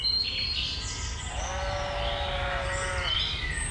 Soundscapes > Nature
A recording in a a garden, in the evening of a local B&B.